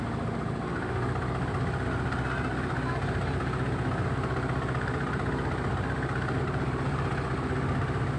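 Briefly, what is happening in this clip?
Tourist passenger boat's engine running steadily with a low hum.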